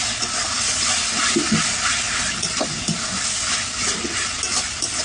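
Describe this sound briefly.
Spice paste frying down in oil in a metal karahi (kosha), sizzling steadily while a metal spatula stirs and scrapes it. There are sharp clicks of the spatula against the pan.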